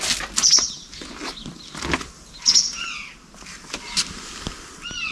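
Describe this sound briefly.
Several short, high chirping calls, some falling in pitch, among scattered light clicks and rustling.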